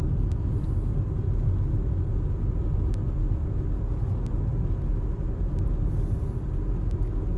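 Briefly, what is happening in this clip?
Steady low road-and-engine rumble inside the cabin of a moving car, with a few faint ticks.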